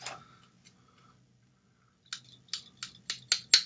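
A pair of pliers being handled and worked: a quick run of about eight sharp clicks in the second half, after a near-quiet start.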